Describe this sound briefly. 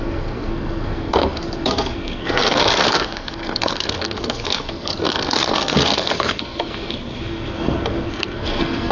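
Spoon clicking and scraping in a plastic food container of cereal, scattered small clicks over a faint steady hum.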